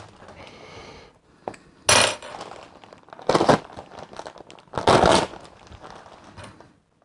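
A plastic bag full of small plastic building bricks being handled: three short bursts of crinkling plastic with the bricks clinking against each other, about one and a half, three and four and a half seconds in.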